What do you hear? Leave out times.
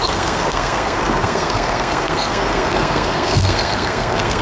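Beef fillet sizzling on a hot stone over an open wood fire, with scattered crackles from the fire and faint chirping in the background.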